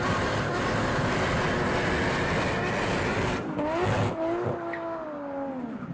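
Nissan Skyline R33's straight-six engine revving hard as the car pulls away, a loud full-throttle blast lasting about four seconds. After that the engine note climbs and falls in shorter revs, then rises again near the end.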